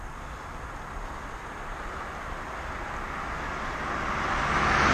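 A car approaching from ahead and passing close by, its tyre and engine noise swelling steadily to a peak near the end.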